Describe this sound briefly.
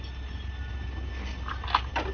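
Steady low hum of a running machine.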